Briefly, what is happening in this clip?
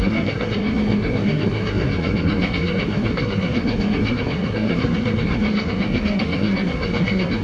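Large engine or machinery running steadily: a low drone with a steady whine above it and a fast, even ticking.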